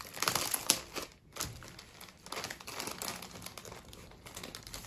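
Clear plastic wrapping crinkling and rustling as hands slide a rolled canvas out of its sleeve; busiest in the first two seconds, then softer.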